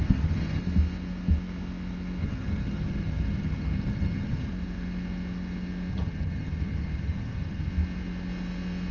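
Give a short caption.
Steady electrical mains hum on an old camcorder recording.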